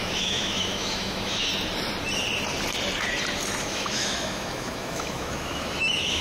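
A dog chewing on grass, heard as a few faint small clicks, over quiet outdoor ambience with soft high chirps now and then.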